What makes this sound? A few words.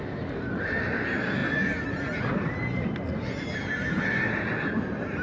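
horse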